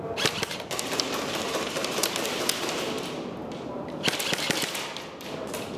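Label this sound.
airsoft gun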